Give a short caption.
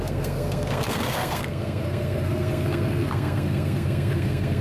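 Pickup truck towing a lawn-equipment trailer.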